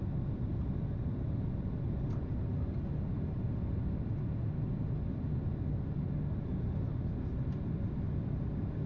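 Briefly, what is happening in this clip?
Steady jet airliner cabin noise from the turbofan engines, a low even rumble with a faint steady tone, heard from inside the cabin. It does not rise or fall in level.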